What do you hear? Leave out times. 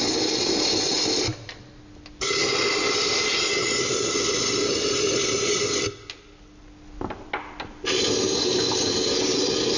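Compressed-air spray gun squirting rust-proofing cavity wax through a long flexible lance into a car's chassis sections.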